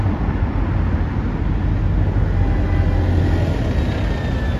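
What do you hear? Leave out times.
Road traffic at a busy junction, with red double-decker buses driving past close by: a steady rumble of engines and tyres.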